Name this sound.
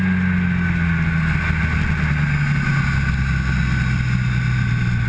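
motorcycle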